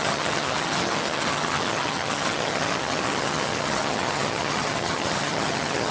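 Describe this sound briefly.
Mountain stream rushing over rocks and rapids.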